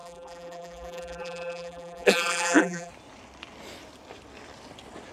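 A person coughing, two harsh coughs about half a second apart, a little past the middle.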